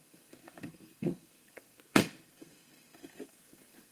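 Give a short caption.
Cardboard toy box being handled and opened with a knife: scattered rustling, crinkling and scraping, with many short sharp clicks and knocks.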